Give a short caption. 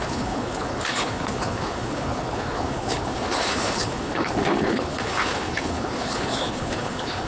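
Eating sounds: scattered clicks of utensils and chewing.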